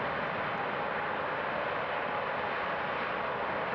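Boeing 747-8i's four GEnx jet engines running at high power as the airliner rolls down the runway: a loud, steady rush of jet noise with a faint steady whine over it.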